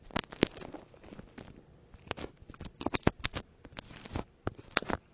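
White slime being pressed and kneaded by hand in a plastic tub, giving a sped-up sizzle of sharp, irregular crackles and pops. It is recorded close up on an Apple earphone microphone. The crackling stops shortly before the end.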